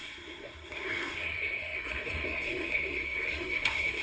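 Ice hockey skate blades scraping and gliding on rink ice as skaters close in on the goal, a steady hiss that swells about a second in. A sharp stick or puck click on the ice near the end.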